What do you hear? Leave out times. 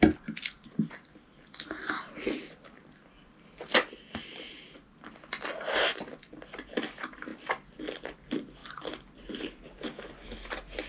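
A child eating rice and chicken drumstick curry by hand, close to the microphone.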